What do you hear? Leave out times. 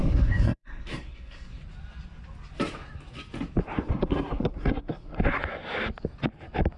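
Hand digging in sandy soil.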